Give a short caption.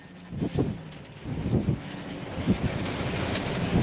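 Citroën C2 rally car at speed on gravel, heard from inside the cabin.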